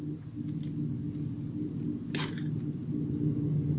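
A couple of small metal clicks as a screwdriver works on the parts of a metal survival bracelet being taken apart, a faint one about a second in and a sharper one a little past halfway, over a steady low hum.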